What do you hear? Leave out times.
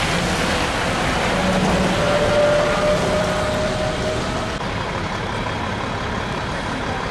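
City buses moving through a terminal on wet roads.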